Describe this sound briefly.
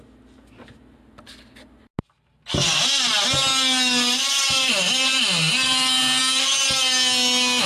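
Oscillating multi-tool cutting into the sink cabinet's floor panel.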